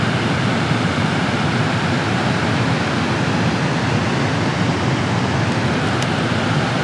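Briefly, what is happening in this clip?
Steady rush of water pouring through a dam's open spillway gates and churning in the white-water tailrace below.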